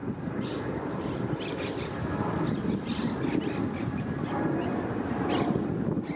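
Jet engines of a climbing Boeing 777 freighter, a steady low rumble mixed with wind buffeting the microphone.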